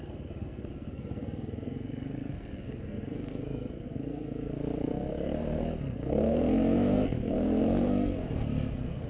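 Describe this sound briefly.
Off-road motorcycle engine revving up and down over and over as the throttle is opened and closed, its pitch climbing in short spurts and falling back.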